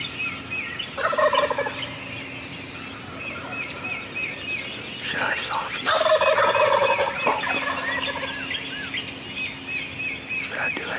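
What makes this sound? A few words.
turkey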